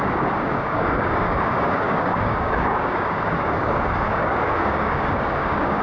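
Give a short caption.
Waterfall pouring into a rocky pool: a steady, unbroken rush of water.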